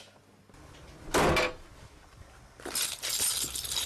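A loud crash about one and a half seconds in, then from about three seconds a dense, high clinking and jangling.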